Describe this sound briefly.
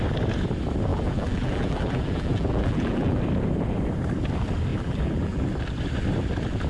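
Wind rushing over the camera microphone on a mountain bike descending a dirt trail at speed, over a steady low rumble with many small rattles and knocks from the tyres and bike on the rough ground.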